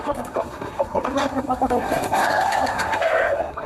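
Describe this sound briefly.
A flock of free-range country chickens clucking and calling.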